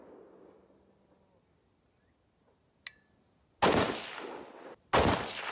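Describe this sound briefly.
Bear Creek Arsenal AR-10 semi-automatic rifle firing Tula .308 Winchester ammunition.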